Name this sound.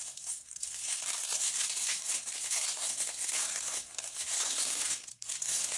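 plastic wrap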